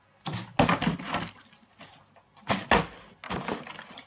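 Plastic water bottle with water in it knocking and clattering on a countertop in bottle-flip throws: a run of knocks about half a second in, a single sharp, loud knock about two and a half seconds in, and lighter knocks after it.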